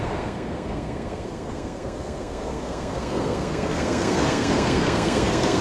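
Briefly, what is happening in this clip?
Ocean surf washing over rocks and up the sand, with wind rushing on the microphone.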